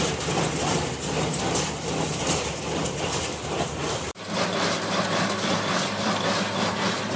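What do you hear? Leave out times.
Tractor diesel engine running steadily while powering a CAM Shaktiman square baler, with the baler's fast, even mechanical clatter on top.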